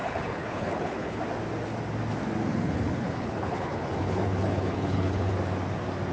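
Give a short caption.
Road traffic passing over a concrete road bridge overhead: a continuous rumble and hiss that swells and fades.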